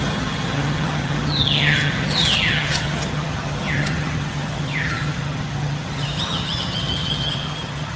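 Bird calling: four clear whistles that each slide steeply downward, the first two loudest, followed near the end by a short wavering trill. A low steady hum runs underneath.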